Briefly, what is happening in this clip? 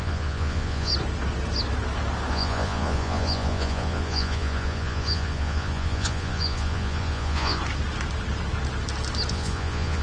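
BMW Z4 3.0si's straight-six engine idling steadily.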